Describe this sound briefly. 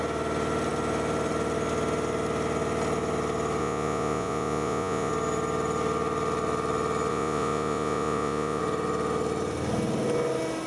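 Makino L2 vertical machining center face milling ductile cast iron (FCD450) with a 50 mm face mill.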